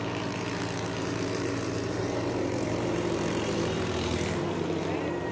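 Racing katinting longtail boat engine running at high revs, loudest as the boat speeds past about three and a half seconds in, with a brief hiss near the loudest point.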